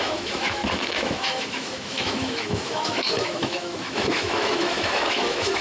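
Puppy and yellow Labrador play-wrestling: panting and scuffling on the bedding, with a few short sharp clicks, the loudest about three seconds in.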